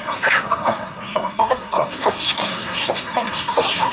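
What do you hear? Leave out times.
A flock of desi chickens clucking and calling while feeding, with many short sharp taps of beaks pecking at food on plastic trays and a bowl.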